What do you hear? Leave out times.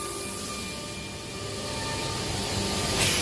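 Nanxing NB7X automatic edge banding machine running: a steady motor whine with several held tones, and stretches of louder hiss as the panel passes through the cutting and finishing units that trim its edge band.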